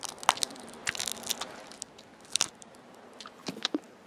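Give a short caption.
Arctic wolves chewing and tearing at a freshly killed Arctic hare: irregular sharp crunches and bites.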